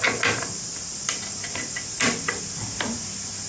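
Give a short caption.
A hand spanner working the main pivot bolt loose on an electric golf trolley's metal frame: scattered metallic clicks and clinks.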